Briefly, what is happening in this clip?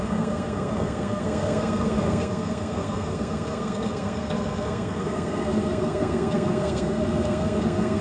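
Trane S9V2 gas furnace running steadily at high fire, a constant hum of its fans and burners with a few faint ticks.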